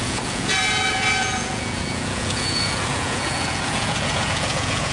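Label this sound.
road traffic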